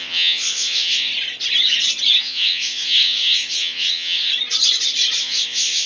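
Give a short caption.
A flock of budgerigars chattering and warbling all at once: a dense, continuous mass of rapid high chirps from many birds.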